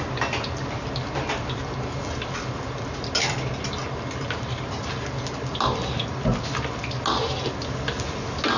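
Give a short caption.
Pork pieces bubbling and sizzling as they deep-fry in a wok of hot oil over a steady low roar of a commercial gas wok range.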